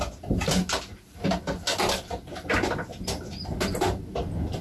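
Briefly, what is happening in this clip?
Racing pigeons pecking at mineral grit in glass pots: a string of sharp, irregular beak clicks and taps, with some low pigeon cooing.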